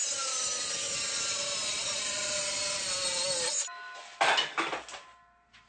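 Cordless circular saw cutting through a white melamine-faced chipboard panel, its pitch sagging slightly under load. The cut stops abruptly about three and a half seconds in, followed by a few light knocks as the board is handled.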